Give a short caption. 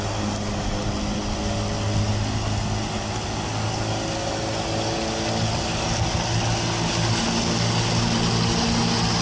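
Mercury 8 hp outboard motor running steadily under way on a small boat.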